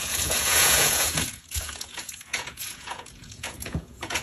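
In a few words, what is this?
bubble wrap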